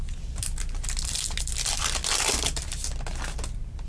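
Foil trading-card pack wrapper being torn open and crinkled by hand: a run of crackling that is loudest about two and a half seconds in.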